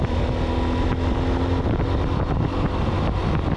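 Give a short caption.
Motorcycle engine pulling hard under acceleration.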